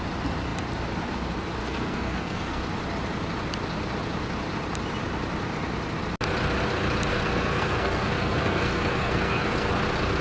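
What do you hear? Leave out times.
Large emergency vehicle's engine idling steadily.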